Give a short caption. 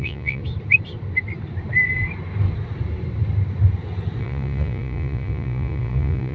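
Car cabin noise while driving in city traffic: a steady low rumble of engine and road.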